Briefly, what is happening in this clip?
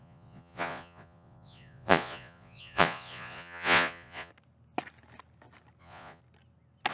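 A metal bar striking and breaking the plastic housing and motor of a Holmes 16-inch Breeze Blaster table fan.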